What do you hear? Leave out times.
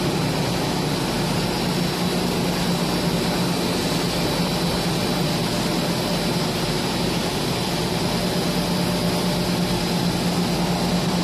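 Steady machine noise of a PP hollow corrugated sheet extrusion line running, with a steady low hum and a thin high whine over it.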